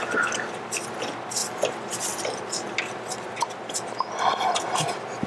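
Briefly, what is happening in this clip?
Irregular metallic clicks and clinks of hand tools, a small socket ratchet and a wrench, working the nut on a car's rear sway bar link.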